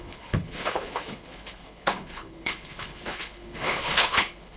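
A wooden cutting board and kitchen items being moved and set down on the worktop: scattered light knocks and clatters, loudest about four seconds in.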